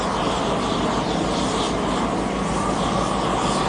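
Propane torch burning steadily as it heats a thermoplastic bike-lane pavement marking to fuse it to the asphalt.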